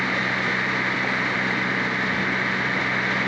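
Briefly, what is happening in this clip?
Passenger motor launch under way: its engine runs with a steady hum under the rush of its wake.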